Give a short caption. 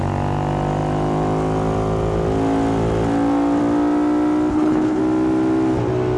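Ducati 450 single-cylinder four-stroke racing engine under hard acceleration, its note rising in pitch with sudden drops at the upshifts.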